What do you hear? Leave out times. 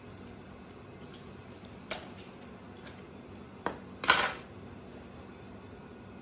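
Steady hum of a commercial kitchen.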